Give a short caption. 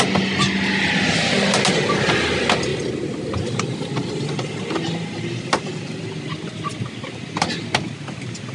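Scattered light clicks and taps of vinyl post-wrap pieces being handled and pressed into place around a porch post.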